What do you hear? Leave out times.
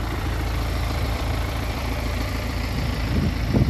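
An idling engine.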